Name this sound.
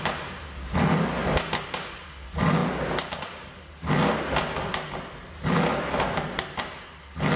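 car exhaust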